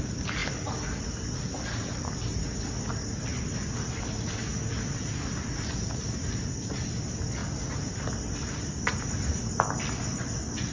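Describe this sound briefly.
Steady high-pitched chirring of night insects.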